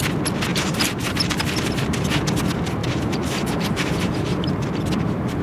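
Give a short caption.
Coyote's paws crunching on snow.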